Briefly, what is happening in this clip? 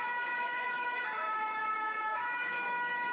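French two-tone emergency sirens alternating between two pitches over city traffic.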